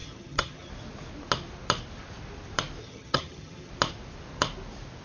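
Pen stylus tapping on an interactive smart-board screen during handwriting: about nine sharp, light clicks at uneven intervals.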